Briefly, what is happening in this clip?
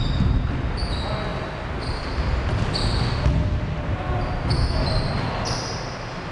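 Basketball bouncing and sneakers squeaking on a hardwood gym floor during play.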